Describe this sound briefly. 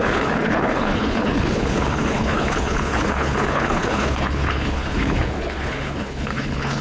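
Trail-riding noise: wind on the microphone and tyres rumbling over rough, muddy ground, a steady dense rush.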